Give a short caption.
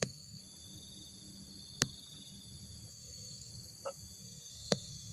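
Steady high-pitched chirring of forest insects, with about six short sharp clicks at uneven intervals.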